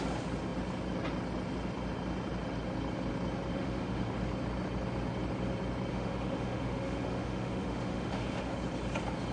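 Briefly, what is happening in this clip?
Hydraulic excavator's diesel engine running steadily, with a few short metallic clanks.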